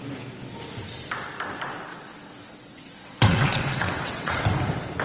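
Table tennis ball hitting the table and rubber bats in a rally, sharp clicking hits with a short bright ping. A few hits come from a little past halfway, under a sudden rise in hall noise; before that only faint ticks.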